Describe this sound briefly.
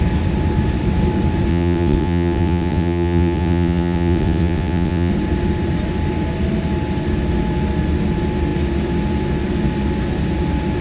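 Airliner cabin noise during the landing rollout.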